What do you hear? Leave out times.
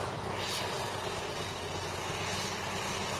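Heavy diesel earthmoving plant running steadily: Volvo articulated dump trucks and a Caterpillar D6R crawler dozer working in mud, the engines a continuous loud drone.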